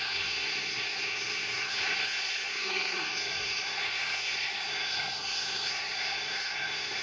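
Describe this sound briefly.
Central Pneumatic 1/8-inch air micro die grinder running at speed on compressed air: a steady high-pitched whine.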